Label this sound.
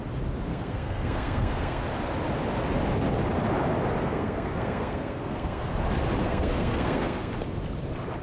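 ocean waves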